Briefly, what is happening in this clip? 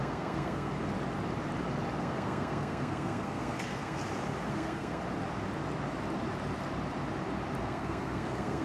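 Steady low drone of the lake freighter Paul R. Tregurtha's engines as it passes close, under an even rushing noise that does not let up.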